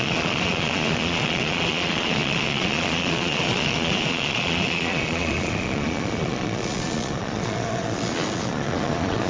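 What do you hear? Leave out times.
Train passing close by: a steady rushing rumble.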